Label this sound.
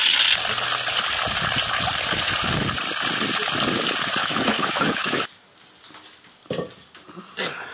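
water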